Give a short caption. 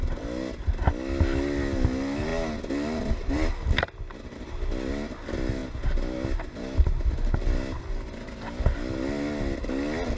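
Off-road dirt bike engine revving up and down over and over as it is ridden hard in a race, with thumps and rattles from the bike hitting rough ground under a constant low rumble.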